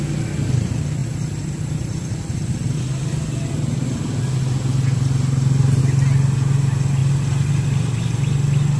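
A steady low hum of an engine running, rising a little in loudness partway through.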